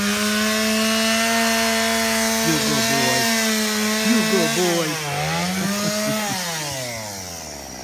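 Chainsaw running steadily at high speed. Its pitch dips and recovers once about five and a half seconds in, then falls away as the saw winds down and fades near the end.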